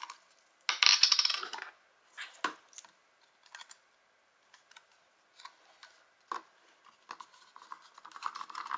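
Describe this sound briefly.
Hands handling a plastic single-serve drink machine, with scattered plastic clicks and knocks and short rustles.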